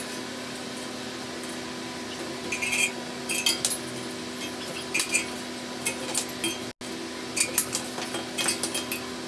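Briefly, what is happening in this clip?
Small steel hardware (a bolt, nut and pin) clinking and tapping as it is handled with gloved hands, in scattered sharp clicks and short clusters of them, over a steady hum.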